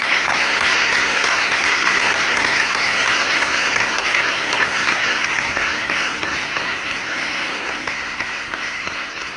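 Audience applauding, a dense patter of many claps that slowly dies down over the second half.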